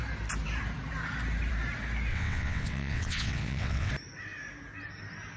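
Crows cawing, with wind buffeting the microphone and a couple of handling knocks; the wind noise stops abruptly about three and a half seconds in, leaving the calls fainter.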